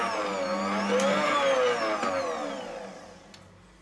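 Bosch stand mixer's motor turning its dough hook through thin pizza-dough batter. About two seconds in it winds down, its whine falling in pitch and fading out as it is switched off.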